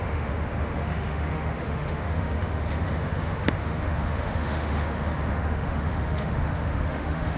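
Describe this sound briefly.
Steady background roar of distant road and port traffic heard from high above.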